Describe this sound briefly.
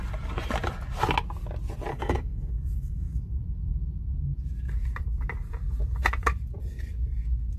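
Handling sounds of a cardboard product box being opened and a plastic cream jar taken out and its lid worked loose.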